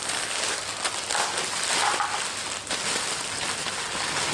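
Clear plastic wrapping crinkling and crackling as it is pulled off a statue by hand, with a few sharper crackles along the way.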